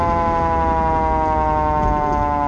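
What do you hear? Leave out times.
Fire engine siren holding one long tone that falls slowly and steadily in pitch, over low engine and road noise.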